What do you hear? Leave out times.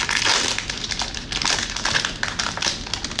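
Plastic wrapper of a Donruss cello pack of trading cards being torn open and crumpled in the hands.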